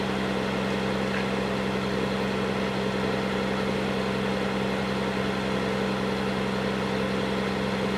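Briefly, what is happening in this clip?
Caterpillar DEM 50 high-reach demolition excavator's Cat C9 diesel engine idling with a steady, unchanging hum.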